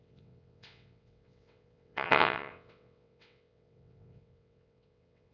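A small metal pneumatic valve set down on a wooden workbench with a single sharp knock about two seconds in, among a few lighter handling clicks. A faint steady hum runs underneath.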